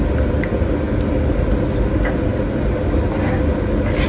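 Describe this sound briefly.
Thick béchamel sauce with eggs being stirred in a pan, wet squelching with scattered light clicks of the utensil against the pan, over a steady low hum.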